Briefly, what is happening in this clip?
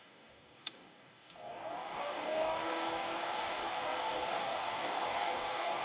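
Three clicks.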